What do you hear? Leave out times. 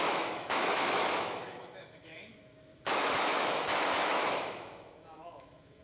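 Pistol shots fired during a USPSA stage at an indoor range.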